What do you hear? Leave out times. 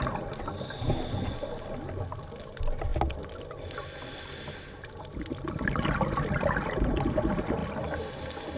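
Scuba diver breathing underwater through a regulator: short hissing inhales alternating with longer bursts of bubbling, gurgling exhalation, repeating over several breaths.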